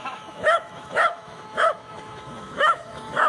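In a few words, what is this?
dog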